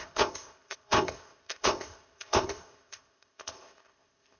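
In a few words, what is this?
pistol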